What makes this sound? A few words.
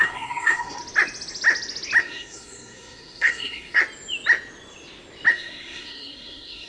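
toucanet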